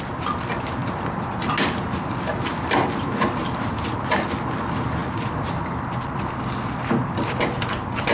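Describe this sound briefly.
Hand tools knocking and prying at the steel sill of a classic Mini, working loose an old panel held on by heavy previous welding.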